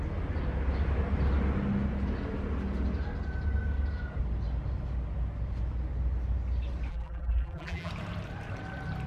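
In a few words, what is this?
pouring water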